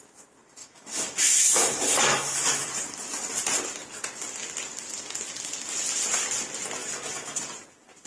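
Baking paper rustling and crinkling as it is peeled off a sheet of puff pastry. It is loudest about one and a half seconds in, with one sharp tap, then goes on as a softer steady rustle.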